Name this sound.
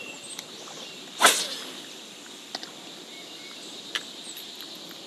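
insects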